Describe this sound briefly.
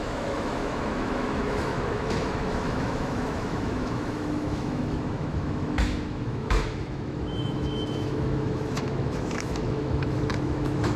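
Steady hum of sandwich-shop kitchen equipment, with sharp knocks and clatters of work behind the counter.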